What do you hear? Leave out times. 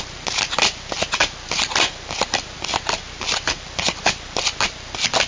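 A stack of Pokémon trading cards being flipped through by hand one at a time, each card giving a short papery flick or snap against the next.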